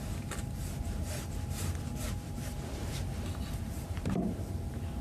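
Sliced lime leaves tipped off a wooden chopping board into a plastic mixing bowl: faint light clicks and scrapes over a faint steady hum, with a single louder knock a little past two-thirds of the way through.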